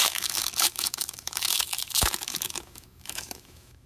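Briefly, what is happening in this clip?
Wrapper of a 2013 Prestige football card pack being torn open and crinkled in the hands.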